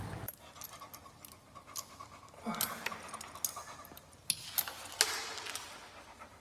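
Spaniel panting hard after a walk, with the small metal clinks of its collar and lead being handled. A steady outdoor background cuts off under half a second in.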